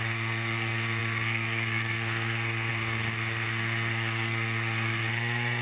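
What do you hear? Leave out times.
DLE 30cc single-cylinder two-stroke gas engine of a large RC DHC-2 Beaver, heard from a camera on the plane, running steadily over a hiss of wind and propeller.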